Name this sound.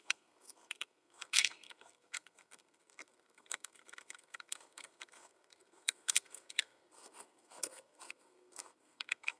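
hand tools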